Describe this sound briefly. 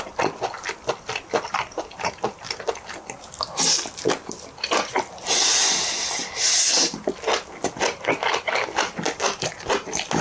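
Close-miked chewing of seafood: a dense run of small clicks from the mouth, with a few louder bites scattered through.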